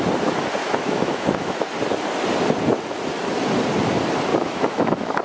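Heavy tropical-storm surf breaking and rushing up the beach in a continuous wash, swelling and easing as the waves come in. Gusty wind buffets the microphone.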